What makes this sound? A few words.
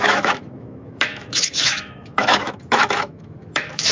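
trowel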